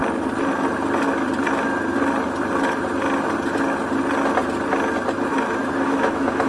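Milling machine spindle motor running steadily as a twist drill bores into a metal workpiece, the hum of the motor mixed with the noise of the bit cutting and throwing off chips.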